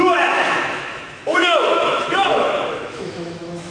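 Raised men's voices calling out in an echoing gym hall, with sudden thuds of gloved strikes on pads, the sharpest about one and a half seconds in.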